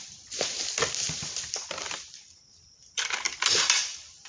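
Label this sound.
pole sickle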